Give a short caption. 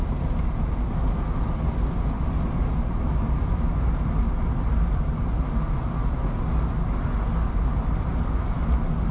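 Steady low rumble of riding noise, wind on the camera microphone and road noise, while riding an early-1970s Peugeot UJ-10 ten-speed bicycle. It holds level throughout, with only a few faint ticks.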